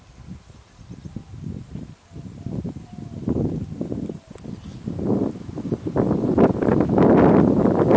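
Wind buffeting the microphone in gusts, a rough rumbling noise that builds and is loudest in the second half.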